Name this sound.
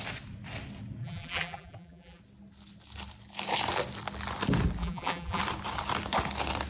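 plastic wrap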